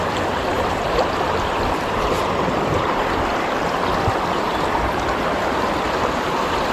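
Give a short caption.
Shallow river current flowing steadily over a rocky bed, an even rippling wash of water.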